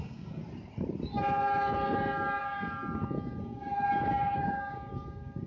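Diesel locomotive horn sounding one long blast of several notes at once. It starts about a second in, swells twice and fades near the end, over wind buffeting the microphone.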